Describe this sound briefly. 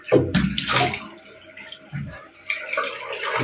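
Water splashing as hands cup it from a sink onto the face, rinsing it between shaving passes. The splashes come unevenly.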